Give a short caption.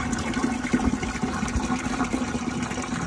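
Water running into a plastic measuring bucket, filling it to a measured level for mixing self-levelling compound.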